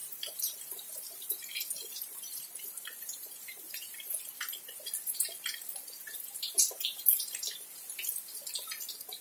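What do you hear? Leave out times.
Rain dripping onto a balcony and its potted plants: many irregular drops ticking over a faint, steady hiss of rain.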